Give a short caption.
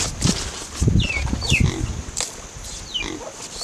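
Soybean stems and taro leaves being sorted by hand, rustling with sharp snaps and clicks.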